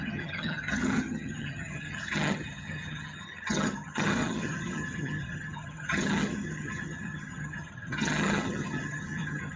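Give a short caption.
Massey Ferguson 241 DI tractor's three-cylinder diesel engine running with a large horn loudspeaker fitted over its exhaust silencer, so the exhaust note blares out through the horn.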